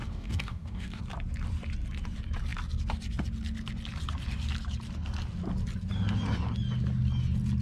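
Toothbrush scrubbing a dog's teeth: quick, uneven scratchy strokes and wet mouth clicks as the dog licks and mouths the brush, over a steady low hum.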